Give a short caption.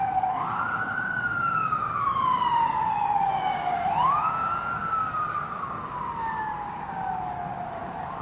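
Emergency vehicle siren on a slow wail.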